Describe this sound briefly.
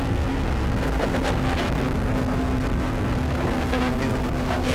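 2021 Kawasaki Ninja 400's parallel-twin engine running at a steady cruise, its note held nearly constant under heavy wind rumble on the microphone.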